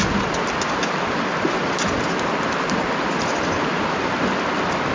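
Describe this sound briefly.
Steady outdoor hiss with scattered light clicks and taps, from gray squirrels scrabbling and climbing on a wooden bird feeder.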